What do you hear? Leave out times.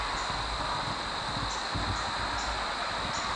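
Evening insect chorus: a steady high buzz with short chirps repeating at an even pace.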